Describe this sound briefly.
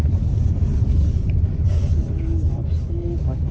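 Road and engine noise inside a moving car's cabin: a steady low rumble.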